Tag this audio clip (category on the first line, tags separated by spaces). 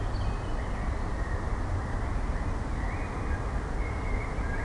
Soundscapes > Nature
meadow soundscape nature alice-holt-forest natural-soundscape raspberry-pi phenological-recording field-recording